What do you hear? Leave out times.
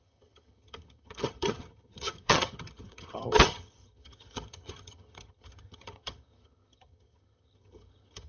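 Sharp clicks, knocks and rattles of the plastic housing of an HP Photosmart C3180 printer being pried and handled with a screwdriver, in three bursts with quieter scraping between.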